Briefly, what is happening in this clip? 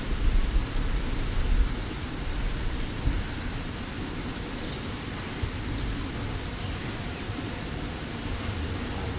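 Honeybees buzzing faintly over a steady outdoor hiss.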